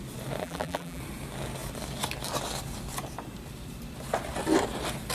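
Paper instruction sheet rustling and crinkling as it is handled and unfolded: a scatter of irregular crackles that grow busier in the second half.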